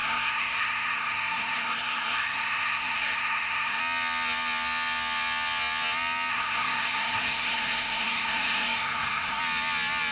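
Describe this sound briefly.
Harbor Freight handheld rotary tool running with a steady whine as its spinning polishing bit buffs scratches out of a gold grill.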